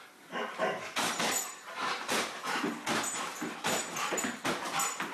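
Labrador retriever leaping and snapping at a foil helium balloon: a fast, irregular run of clicks and knocks from its paws and claws on the wooden floor and its jaws batting the balloon.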